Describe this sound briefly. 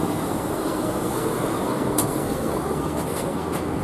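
Diesel engine of a highway coach bus idling at a stop, a steady rumble, with a few short sharp high clicks or hisses.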